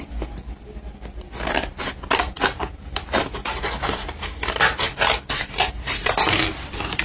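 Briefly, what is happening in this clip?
Scissors cutting card.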